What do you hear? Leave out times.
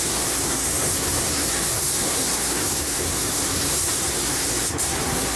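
Paint spray gun hissing steadily as the truck body is sprayed, with a few brief breaks, over a steady hum.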